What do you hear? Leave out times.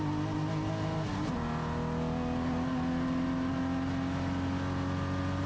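Classic saloon race car's engine at racing speed.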